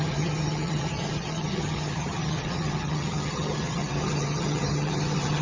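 Crawler bulldozer's diesel engine running at a steady pitch with a constant low hum, cutting off suddenly near the end.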